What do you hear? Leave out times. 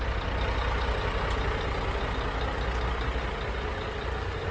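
Scania R124 400's 11.7-litre straight-six diesel idling steadily.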